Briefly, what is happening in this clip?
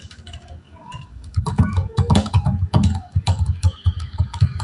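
Typing on a computer keyboard: rapid key clicks in short bursts with brief pauses between them.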